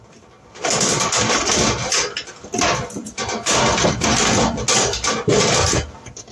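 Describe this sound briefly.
Hands handling a three-prong range cord and a sheet-metal plate at the wiring opening on the back of an electric range.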